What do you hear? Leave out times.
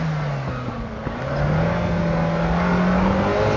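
Engine of a Suzuki SJ-series 4x4 revving up and down under load as it crawls over rocks.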